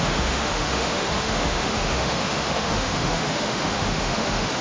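Small mountain creek rushing steadily, water spilling past a fallen log and over rocks.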